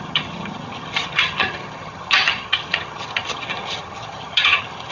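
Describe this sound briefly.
A bicycle wheel being trued in a truing stand: a spoke key turning the spoke nipples and the wheel being spun give a run of irregular, sharp metallic clicks and taps. A low hum comes and goes.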